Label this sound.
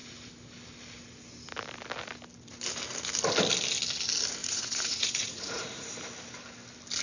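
hose spray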